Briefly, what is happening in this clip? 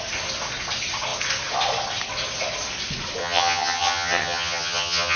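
Steady sound of running and dripping water, with many small drip-like ticks, such as rainwater running off after a light rain. A few short soft calls, likely hens clucking, come and go over it.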